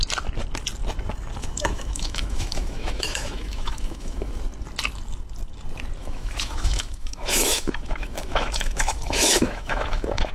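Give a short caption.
Close-miked eating sounds.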